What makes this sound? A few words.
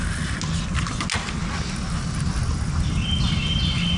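kayak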